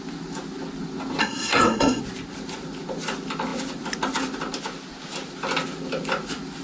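Small clicks and scrapes of a hand screwdriver driving a mounting screw for a new transformer into a furnace's sheet-metal panel, with one sharp knock of metal about two seconds in.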